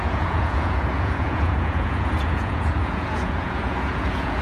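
Steady road traffic noise from a busy road below: a low rumble under an even hiss.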